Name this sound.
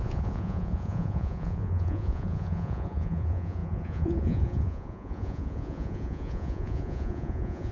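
traffic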